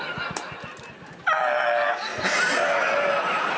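Two men laughing hysterically. It ebbs briefly, then breaks out again about a second in as loud, high-pitched cackling.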